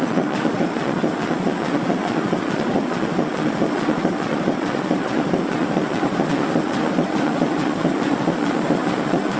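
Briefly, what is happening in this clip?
Banknote printing press running.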